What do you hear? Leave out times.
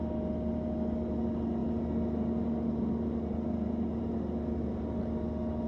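Doosan DX140 excavator running steadily: a constant engine hum.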